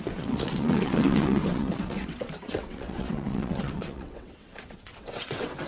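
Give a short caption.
Cat exercise wheel rolling under a running cat, a low rumble mixed with rattling clicks and knocks.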